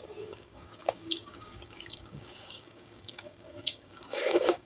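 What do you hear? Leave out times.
Fingers mixing rice with masoor dal on a metal plate make faint soft, wet squishing sounds, with scattered light clicks against the plate.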